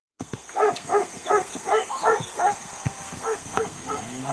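A dog barking repeatedly, about three barks a second for some two seconds, then a few fainter barks. Near the end a cow starts to moo, its call rising in pitch.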